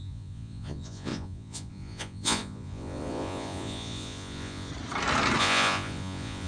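A few sharp clicks and taps, then wind rushing over a phone microphone, with a louder gust about four and a half seconds in and low buffeting thumps near the end.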